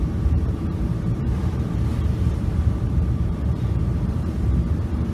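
Steady low rumble and hum of background room noise, with a faint hiss and no speech.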